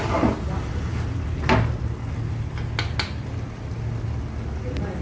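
Metal spoon stirring diced mango in a pot: soft scraping with a few sharp clinks against the pot, two of them close together about two and a half seconds in, over a steady low hum.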